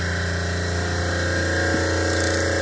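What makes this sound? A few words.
refrigeration compressor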